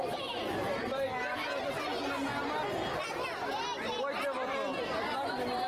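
Crowd chatter: many voices talking over one another at once, with some high-pitched voices standing out, none of them clear words.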